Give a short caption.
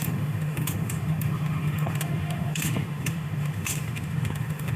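Scattered light clicks and clinks of metal skewers knocking against each other and a plate while raw chicken leg pieces are threaded onto them, over a steady low hum.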